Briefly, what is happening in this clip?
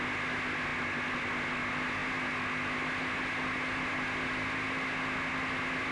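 Quadcopter's electric motors running steadily at low speed with the craft lying crashed in the grass: a constant loud hum with a steady whine.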